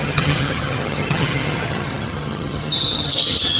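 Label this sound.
basketball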